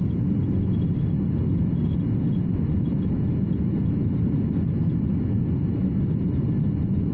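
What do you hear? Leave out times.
Steady roar of a Boeing 737's jet engines and rushing air heard inside the cabin during the climb after takeoff: a deep, even rumble with a faint high whine above it.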